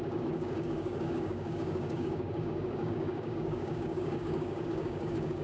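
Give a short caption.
TEM18DM diesel shunting locomotive standing with its diesel engine idling: a steady, unchanging drone with a strong low hum.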